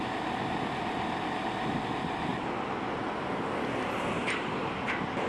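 Steady road traffic and engine noise with a constant hum underneath. Two brief high-pitched sounds come near the end.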